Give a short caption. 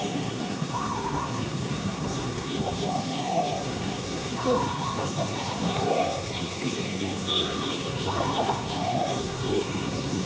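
Birds calling in the forest.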